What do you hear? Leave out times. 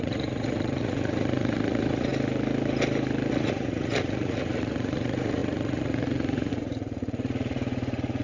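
Small engine of an off-road vehicle running steadily at an even pitch as it drives a rough dirt trail.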